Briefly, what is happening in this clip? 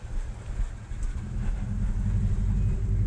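Toyota Tundra pickup's engine idling with a steady low hum.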